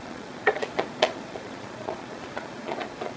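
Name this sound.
spice jar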